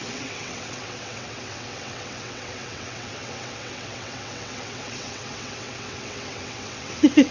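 Steady background hum of the room, then a person laughs in several quick bursts near the end.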